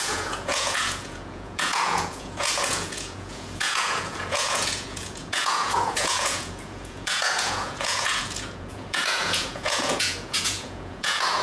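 Small plastic toy M4-style airsoft gun firing 6mm BBs, one shot at a time: seven sharp snaps about two seconds apart, each followed by a few lighter clicks and rattles.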